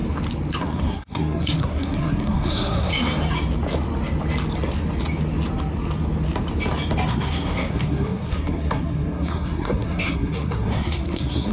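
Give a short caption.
Close-miked eating sounds of chicken biryani eaten by hand.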